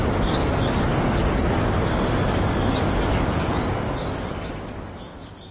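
Outdoor city ambience: a steady low rumble with small birds chirping repeatedly over it, the whole fading out over the last two seconds.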